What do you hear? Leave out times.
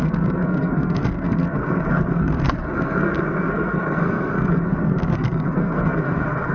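Steady wind and road noise on a camera riding along on a moving bicycle.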